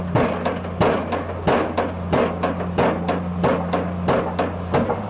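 Hydraulic impact hammer of a Junttan PM 25H pile-driving rig striking a concrete pile in an even rhythm, about one and a half blows a second, over the steady hum of the rig's engine. The blows stop about four and a half seconds in.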